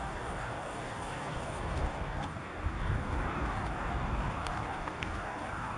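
Steady rain falling, with a low rumble of wind on the microphone and a few light drips or taps.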